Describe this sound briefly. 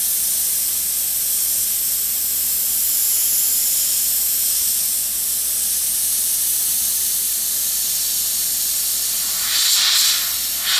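Iwata HP-CS Eclipse gravity-feed airbrush spraying paint: a steady high-pitched hiss of compressed air through the nozzle.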